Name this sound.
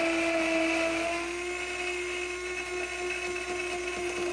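hand blender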